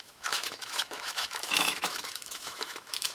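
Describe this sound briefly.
Plastic-wrapped scrapbook sticker packs crinkling and rustling as they are shuffled through inside a paper file folder, in irregular bursts.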